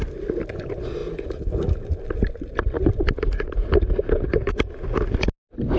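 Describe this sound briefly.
Sea water splashing and sloshing around a small fishing boat: a steady rush of noise broken by many small splashes.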